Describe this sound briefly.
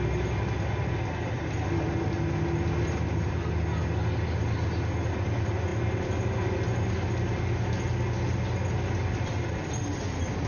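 Cabin noise of an Ikarus 280 articulated bus under way: a steady low engine drone with road and running noise.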